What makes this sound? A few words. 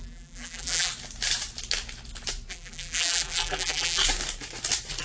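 card pack wrapper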